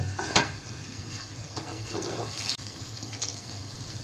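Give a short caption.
Diced potatoes and peanuts sizzling as they fry in oil in a karahi, with a spatula scraping and knocking against the pan now and then, sometimes several strokes in quick succession.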